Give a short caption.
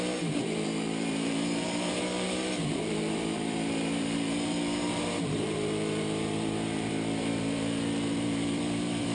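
Corvette C6 sports sedan race car's V8 engine heard from inside the cockpit under hard acceleration, pitch climbing and dropping sharply at each upshift.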